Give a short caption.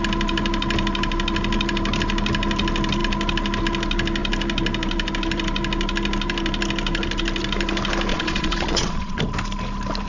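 A boat motor running steadily at trolling speed, with a few sharp knocks on the boat.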